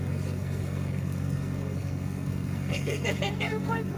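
Motor boat's engine running steadily under way, a low even drone.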